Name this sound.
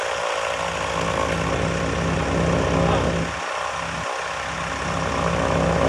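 engine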